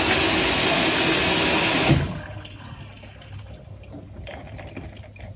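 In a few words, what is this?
washing machine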